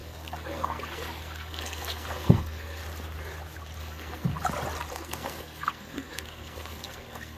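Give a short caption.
Wooden canoe paddles stroking through calm water: water trickling and splashing off the blades with each stroke, a few sharp knocks along the way, over a steady low rumble.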